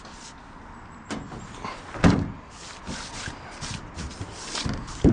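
Knocks and scuffs on a school bus's sheet-metal roof as someone shifts position on it, with one sharp thump a little after one and a half seconds in and a run of knocks near the end, and brief rustling in between.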